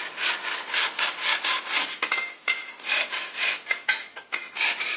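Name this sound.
hand saw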